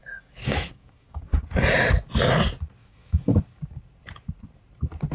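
Breathy sounds from a person close to the microphone, two of them back to back about two seconds in, followed by a scatter of light clicks.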